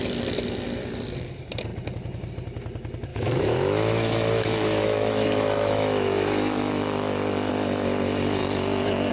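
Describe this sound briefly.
ATV engine working through deep snow: revs fall.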